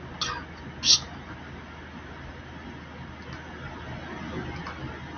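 A few faint computer mouse clicks in the second half, after a brief soft hiss-like noise about half a second in; otherwise very quiet.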